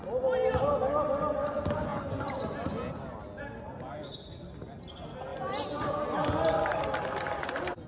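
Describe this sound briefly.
Indoor basketball game: a basketball bouncing on a hardwood court as it is dribbled, with voices calling out across the hall throughout.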